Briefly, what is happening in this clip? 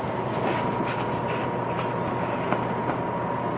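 A large painting on stiff mat board being handled and lifted.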